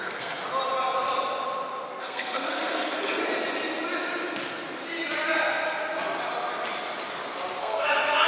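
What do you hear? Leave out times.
Players shouting to each other across an echoing sports hall, with several sharp thuds of a futsal ball being kicked and striking the wooden court floor.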